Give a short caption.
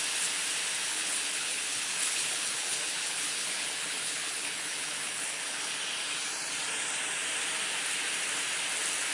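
Vacuum cleaner with a bristle nozzle running steadily on carpet.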